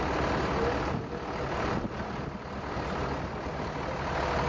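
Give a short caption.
Strong, gusty wind buffeting the microphone, swelling and easing.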